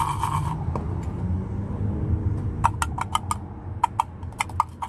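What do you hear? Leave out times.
Metal spoon scraping through dry white powder in a small tin can.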